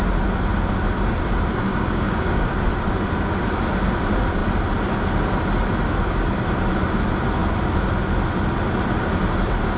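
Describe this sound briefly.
A car driving on the road: a steady low rumble of tyres and engine that holds an even level throughout.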